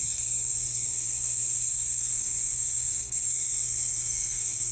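The small electric gear motor of a FlushMinder automatic flush actuator whines at a high pitch as it drives the flush lever arm. It runs for about three seconds, winds down and stops briefly, then starts again.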